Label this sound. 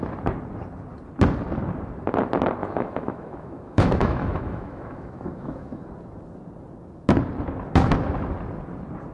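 fireworks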